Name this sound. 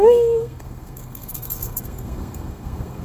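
vocalisation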